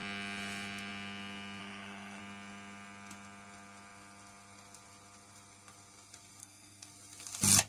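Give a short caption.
Microwave oven transformer humming with a loud, steady mains buzz as it drives current through a sausage.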